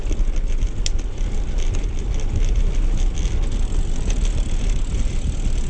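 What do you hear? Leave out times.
Carraro 062 Race road bike on 25 mm tyres rolling along a concrete path: a steady rushing of tyre and air noise.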